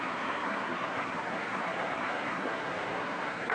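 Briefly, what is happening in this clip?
Running water of a rocky stream, a steady rushing noise throughout.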